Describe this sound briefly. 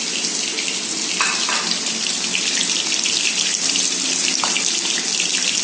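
Fish steaks frying in hot oil in a wok, a steady sizzle with fine crackling.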